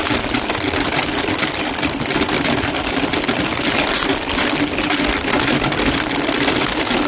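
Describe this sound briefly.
A small motor vehicle rolling over a dirt and gravel road: a steady motor hum with rough tyre-on-gravel noise.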